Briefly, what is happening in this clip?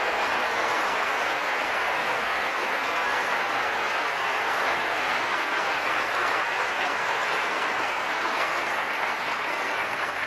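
Large audience applauding steadily.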